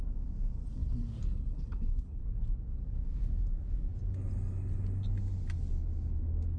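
Car cabin noise while driving at low speed: a steady low engine and road rumble, with a steadier low hum setting in about four seconds in and a few faint clicks.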